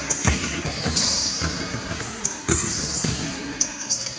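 A basketball bouncing on a sports hall floor, several irregular thumps, with sneakers squeaking on the court in between.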